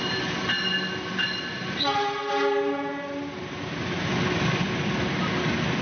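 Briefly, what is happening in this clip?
Diesel-hauled passenger train rumbling along the station track.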